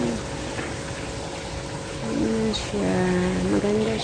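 A dove cooing in low notes: one brief coo at the start, then a longer phrase of several stepped coos from about two seconds in.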